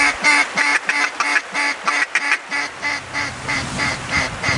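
Mallard duck call blown in a long run of quacks, about four a second, growing fainter toward the end: the hen-mallard series used to turn ducks flying over the decoys.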